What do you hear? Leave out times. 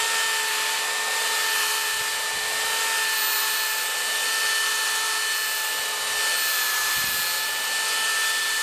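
Handheld electric sander running continuously with a steady motor whine and a rasping hiss as it sands a wooden window sash patched with epoxy.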